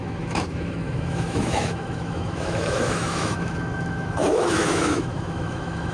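Plastic bale-wrap stretch film rustling and rasping in three bursts as it is pulled off a new roll, the last and loudest about four and a half seconds in, over an engine running steadily. A sharp click comes just under half a second in.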